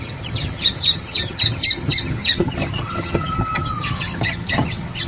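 Newly hatched francolin chicks peeping: short, high cheeps, coming about four a second around one and a half seconds in, with one longer, lower note just past the middle.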